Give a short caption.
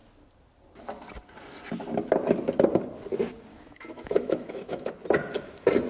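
Clicks, taps and clatter of plastic and metal tail-light parts being handled and fitted into a car's tail-light housing, coming in several bursts with quieter handling between.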